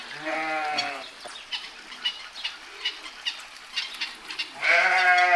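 Two drawn-out farm-animal calls, each about a second long, one at the start and one near the end.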